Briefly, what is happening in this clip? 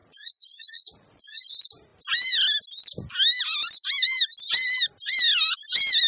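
Sogok ontong sunbird lure call: fast, busy, high-pitched chirping and twittering in rapid clusters, broken by short pauses. It is a 'ribut' (noisy) call recording played to draw the birds in for trapping.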